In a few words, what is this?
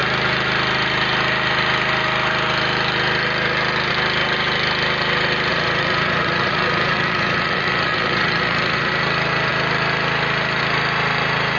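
tiller engine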